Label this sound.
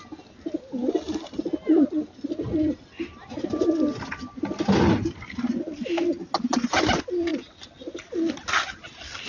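pigeon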